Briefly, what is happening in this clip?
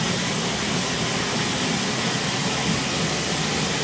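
A Scania N230UB single-deck bus on the move, heard from on board: a steady engine drone with road noise.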